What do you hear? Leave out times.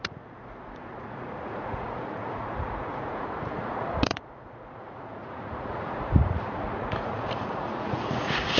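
Strong wind blowing steadily.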